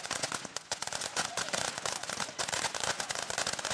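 Ground fountain firework spraying sparks, with a dense, fast crackle of many small pops.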